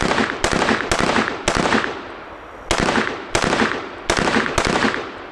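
AR-15 rifle firing a string of aimed shots at close range: four shots about half a second apart, a short pause, then five more at a slightly slower pace. Each shot leaves a brief echoing tail.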